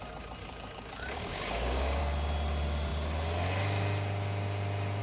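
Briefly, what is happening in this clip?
Mahindra Thar's 1.5-litre four-cylinder D117 CRDe diesel engine running under the open bonnet.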